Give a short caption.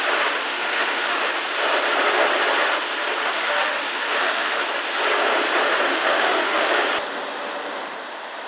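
Total Wash rollover car wash gantry working over a van: water spray and rotating brushes make a dense, steady hiss.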